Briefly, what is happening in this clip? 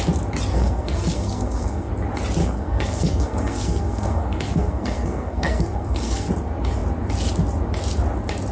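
Fingers mixing and squeezing rice with fried red amaranth leaves on a plate: a run of soft, wet squishing clicks at irregular intervals.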